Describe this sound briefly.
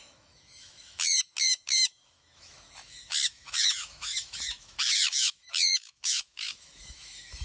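A flock of sun conures screeching: many short, high-pitched calls in quick runs, with a few brief lulls.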